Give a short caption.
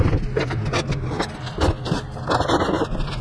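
An electric reciprocating-blade saw running and cutting through the box truck's wall: a steady motor hum under rough, uneven rasping strokes.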